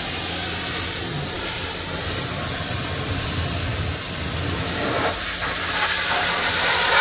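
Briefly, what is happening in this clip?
Pressure washer spraying water onto a car, a steady hiss.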